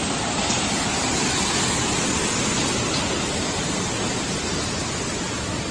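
Steady rushing of a mountain stream cascading down a rocky waterfall.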